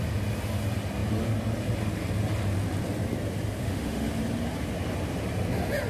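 Several off-road jeep engines running together in a steady drone, their pitch shifting a little as they drive, with water splashing as the jeeps ford shallow muddy pools.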